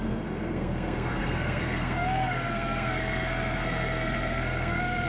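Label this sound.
electric chainsaw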